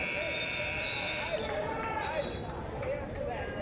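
Gym scoreboard buzzer sounding once for about a second and a half over shouting from coaches and crowd, typical of the signal ending a wrestling period.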